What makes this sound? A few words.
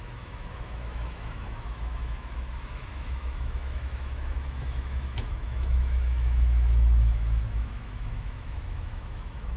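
rumble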